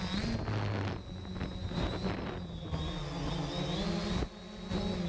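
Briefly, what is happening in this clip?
Quadcopter drone's motors and propellers running, heard from a camera on the drone: a steady high whine over a lower hum. Gusts of wind noise hit the microphone throughout.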